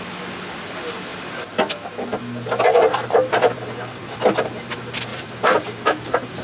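Sharp metal knocks and clunks, about ten in all, bunched in the middle and then spaced a second or so apart, as the front bumper reinforcement bar of a Nissan 240SX is handled and fitted against the car's front end.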